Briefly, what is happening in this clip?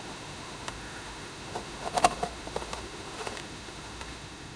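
Two hermit crabs grappling on gravel substrate: scattered light clicks, taps and scratching as their shells and legs knock together and scrape the gravel.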